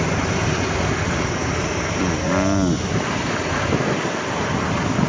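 Kubota DC93 combine harvester's diesel engine running steadily. A man's voice calls out briefly about halfway through.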